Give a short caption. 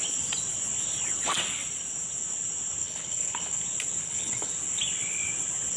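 Steady high-pitched drone of insects.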